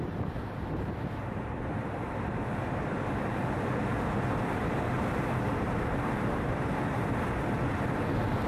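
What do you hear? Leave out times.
Wind rushing over the microphone on a car ferry's open deck while under way, over the steady low drone of the ferry's engines.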